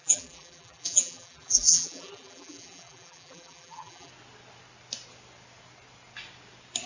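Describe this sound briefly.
Computer mouse clicking: a dozen or so short, sharp clicks at irregular intervals.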